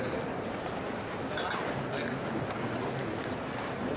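Steady murmur of a street crowd around a Holy Week float, with a short voice heard about two seconds in.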